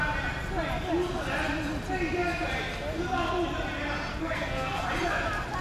Legislative Yuan, Taipei City - labor protests
labor protests, Sony PCM D50 + Soundman OKM II